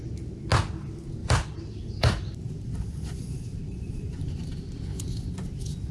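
A wooden stake being pounded into the ground with a metal-headed hand tool: four sharp strikes, evenly spaced about three-quarters of a second apart, in the first two and a half seconds.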